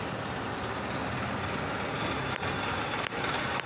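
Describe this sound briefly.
Diesel tractor engines running steadily as a column of tractors drives along, heard from aboard one of the tractors.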